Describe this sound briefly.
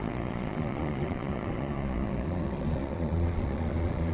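Steady outdoor background of street traffic, with wind rumbling on the microphone.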